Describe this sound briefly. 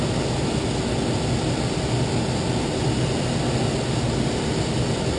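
Steady rush of air in a glider's cockpit under aerotow, with the tow plane's engine droning ahead.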